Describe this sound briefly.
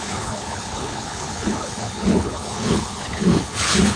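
LMS Jubilee class steam locomotive working a train away from a standstill.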